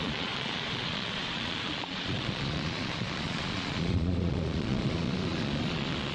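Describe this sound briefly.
Cloudburst rain pouring down in a steady heavy hiss, with rolls of thunder rumbling underneath.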